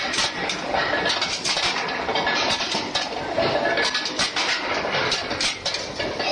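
Skew rolling mill running, rolling hot steel bar into grinding balls: a steady mechanical clatter with frequent sharp metal clinks, several a second.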